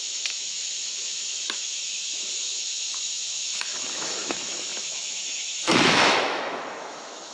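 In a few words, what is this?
shotgun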